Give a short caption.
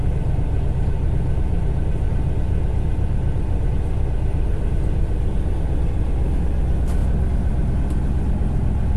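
Engine of a small river passenger boat running steadily under way, a constant low drone heard from inside the boat's cabin.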